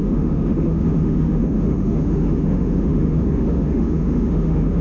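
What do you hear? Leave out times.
Jet airliner taking off, its engines a steady low rumble with no change in level.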